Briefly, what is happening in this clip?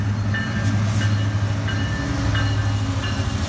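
A Canadian National EMD SD70M-2 diesel locomotive.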